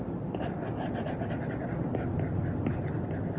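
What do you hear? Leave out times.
Apple Pencil 2 with an Elecom replacement nib scratching and tapping on a paper-like screen protector over an iPad, in quick runs of short brush strokes. Faint.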